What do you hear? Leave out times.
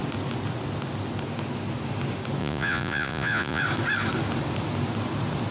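Steady low background hum of room tone.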